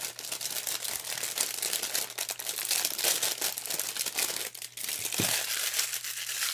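Clear plastic bag crinkling as hands handle it, working it open and pulling out a silicone mold: a dense, continuous run of small crackles.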